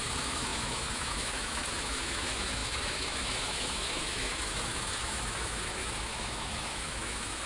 Botanischer Garten, Philosophenweg, Oldenburg - tropical house
short walk within the small tropical house of the Botanischer Garten, Oldenburg.
(Sony PCM D50, OKM2)